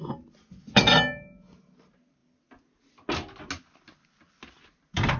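A hot glass candle jar is lifted out of a microwave and set down with a loud clunk about half a second in, ringing briefly. A few sharper knocks follow a couple of seconds later.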